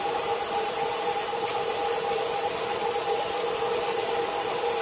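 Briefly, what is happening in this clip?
Large horizontal band sawmill running, its blade cutting lengthwise through a wood slab on the carriage.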